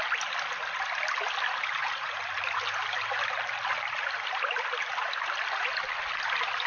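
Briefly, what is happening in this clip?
A small mountain creek trickling and splashing over rocks in a steady, unbroken rush of water.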